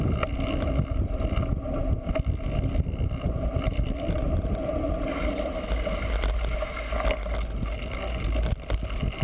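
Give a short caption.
A cyclocross bike being raced over rough ground, heard from an on-board camera: a steady loud rumble of wind and vibration on the microphone, with constant small rattles and clicks from the bike.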